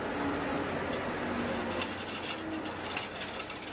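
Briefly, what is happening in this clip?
Drilling rig floor machinery running with a steady low hum and dense din while the crew trips drill pipe, with occasional metal clanks from the pipe and tongs.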